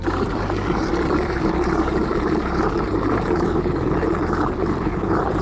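A jet of water from a garden hose spray gun pours into a bucket of car shampoo solution, splashing and churning up foam. The rushing and splashing start just after the beginning and stay steady.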